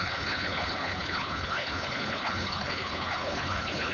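Tractor-driven grain thresher threshing pearl millet: the tractor's engine runs steadily under load, turning the thresher by a flat belt, in an even, unbroken machine noise.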